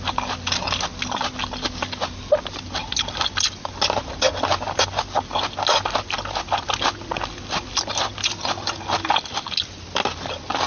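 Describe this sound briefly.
A person biting and chewing large, crisp red grapes: a dense, irregular run of crisp crunches and wet clicks, over a steady low hum.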